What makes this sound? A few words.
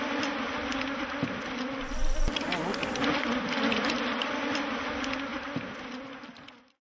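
bee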